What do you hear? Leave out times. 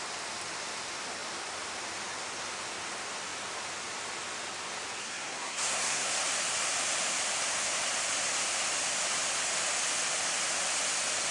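Steady rushing of flowing water.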